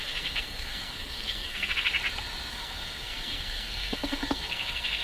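Outdoor animal sounds: a steady high-pitched chorus, with a short rapid trill about one and a half seconds in and a lower, pulsing call near the end.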